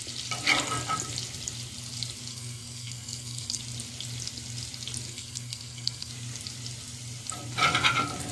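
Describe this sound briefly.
Onion bits frying in hot bacon fat in a cast iron skillet, a steady sizzle. A metal slotted spoon clinks and scrapes now and then.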